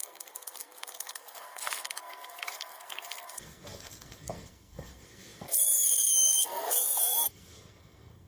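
Vinyl records and their paper sleeves rustling as they are handled, then an oscillating multi-tool whining in two short bursts as it cuts, its pitch rising as it spins up each time.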